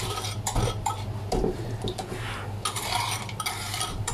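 Metal wire whisk scraping and tapping against a ceramic bowl as a beaten egg mixture is scraped out: quiet, irregular light clicks and scrapes.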